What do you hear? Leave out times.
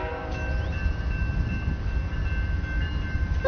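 BNSF diesel locomotive's air horn sounding the grade-crossing signal as the train approaches the crossing: four blasts, the first and last the longest. Under it runs the steady low rumble of the locomotives' diesel engines.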